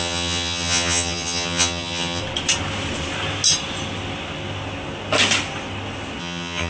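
A few small taps and clicks as a metal wall bracket is held against ceramic tiles and a pen marks through its screw holes, the loudest click a little before four seconds in and a brief scratch just after five seconds, over a steady low hum.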